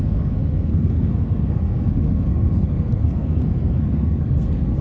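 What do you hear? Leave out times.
Steady low cabin roar of an Airbus A320-family airliner on final approach with flaps extended, engine and airflow noise heard from inside the cabin, with a faint steady whine over it.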